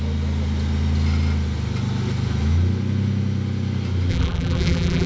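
Rock-crawler buggy's engine running steadily at low revs, with a brief change in revs about two and a half seconds in.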